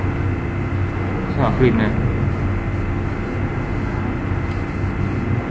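A steady low hum runs throughout. About one and a half seconds in there is a short sound of a voice that falls in pitch.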